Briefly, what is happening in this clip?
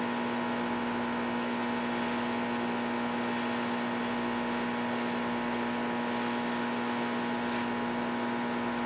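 Steady electrical mains hum: a low drone with several fixed higher tones that does not change.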